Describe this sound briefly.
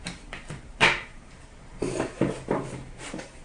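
Hockey card boxes, packs and cards being handled: scattered light clicks and taps of cardboard and cards.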